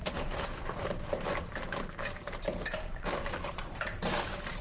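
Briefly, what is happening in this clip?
Ice cubes being added to a cut-glass mixing glass: a dense run of clinks and clatters, with several louder pours as the glass fills.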